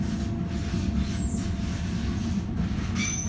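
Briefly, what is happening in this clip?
Electric commuter train running, heard from inside the carriage: a steady rumble of wheels on the track with a faint steady whine.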